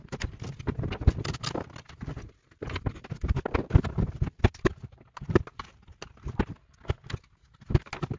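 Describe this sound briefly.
Irregular clicks and knocks of plastic housing parts and hand tools on a wooden workbench as an electric-car battery contactor block is taken apart.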